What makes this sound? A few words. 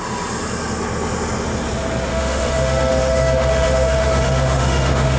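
diesel locomotive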